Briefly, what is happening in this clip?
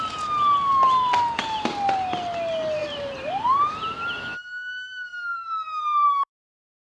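Police siren wailing.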